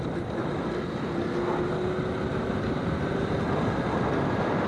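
Suzuki Smash 115 underbone motorcycle riding at steady speed: its small single-cylinder four-stroke engine running under a haze of wind and road noise, with a faint steady tone in the middle.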